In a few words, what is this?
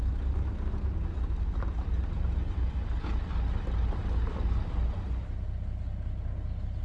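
tractor engine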